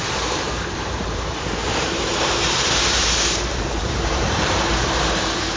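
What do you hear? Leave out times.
Wind buffeting the microphone over the wash of the sea around a moving sportfishing boat's stern.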